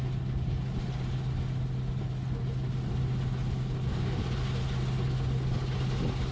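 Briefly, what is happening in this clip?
Heavy diesel farm machinery running steadily at constant engine speed, a deep even hum throughout.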